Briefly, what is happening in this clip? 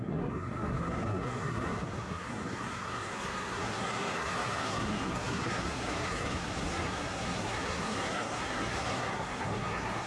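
Intermodal freight train of container and tank-container wagons running past on the rails, with the wheels clattering and a steady high ringing tone over the rumble.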